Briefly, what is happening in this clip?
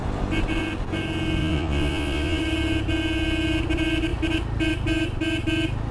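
Motorcycle engine running on the move in traffic, with a vehicle horn honking.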